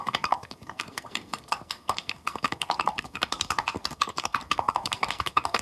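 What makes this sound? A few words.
tapping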